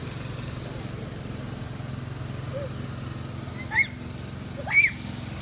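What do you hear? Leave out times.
Children shrieking and calling out several times, with high rising-and-falling squeals, over a steady low outdoor hum.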